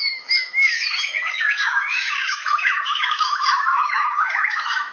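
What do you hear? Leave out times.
Many caged songbirds singing at once: a dense, overlapping chorus of quick warbles, chirps and trills.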